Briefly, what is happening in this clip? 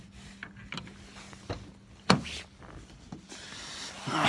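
Pickup truck door opened and someone climbing into the cab.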